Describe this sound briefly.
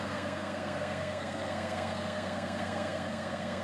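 Allis-Chalmers 8550's turbocharged 731 cubic inch diesel engine working steadily under load as the tractor pulls a tandem disk through the soil.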